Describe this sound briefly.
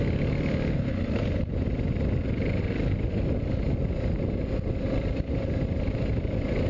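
Suzuki DR650's single-cylinder four-stroke engine running steadily under way on a dirt trail, its pitch rising and falling a little with the throttle.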